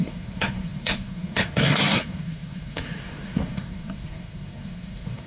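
A few sharp clicks and taps from hands handling fly-tying tools and materials at the vise, loudest as a quick cluster about one and a half seconds in, then only faint small ticks, over a low steady hum.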